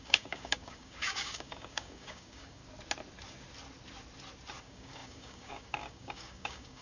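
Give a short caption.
A plastic stirrer scraping and tapping on a paper plate as white glue and shaving cream are mixed together, giving scattered sharp clicks and short scrapes.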